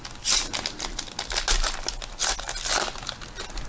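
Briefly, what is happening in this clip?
Foil wrapper of a 2021 Panini Mosaic baseball card pack being torn open and crinkled.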